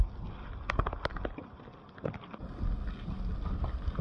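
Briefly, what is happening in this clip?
Heavy rain pouring onto a flooded road: a steady hiss made up of many small drop splashes.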